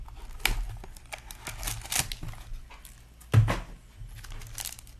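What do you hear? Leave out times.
Hands opening an Upper Deck Black Diamond hockey card box: cardboard and plastic packaging tearing and crinkling in bursts, after a few light clicks.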